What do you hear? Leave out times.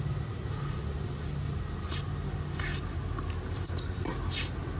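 Steady low rumble of city traffic.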